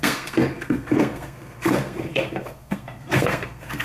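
Box being handled and opened by hand: a string of irregular knocks, taps and rustles, the strongest about half a second in, near the middle and about three and a half seconds in.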